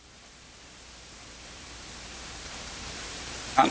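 Steady hiss of recording and room noise with a low hum beneath it, slowly growing louder during a pause in speech; a man's voice comes back at the very end.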